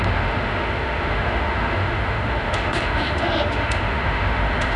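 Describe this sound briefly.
Kick scooter clacking and knocking on a concrete patio as it is hopped and its handlebars spun: about ten separate sharp knocks spread out over the stretch, over a steady low rumble.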